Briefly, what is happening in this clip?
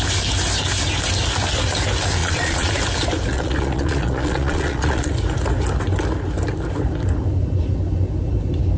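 A hand whisk stirring a thin liquid mixture in a bowl, in quick rhythmic strokes that start as light clicks, become a fast, dense swishing.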